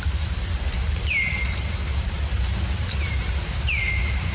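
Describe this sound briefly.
Outdoor ambience: a steady, high insect drone over a low rumble, with scattered sharp clicks.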